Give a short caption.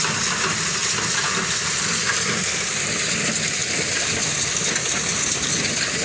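Tractor-drawn square baler running steadily while it picks up and bales dry sugarcane trash: continuous engine and machinery noise with a rushing, rain-like hiss.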